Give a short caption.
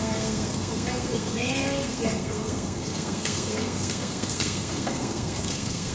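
Shallots frying in hot oil in a stainless steel pan: a steady sizzle as they are stirred with a wooden spatula.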